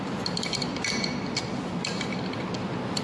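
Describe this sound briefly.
Scattered light metallic clicks and clinks of a bolt being fitted by hand into the camshaft gear.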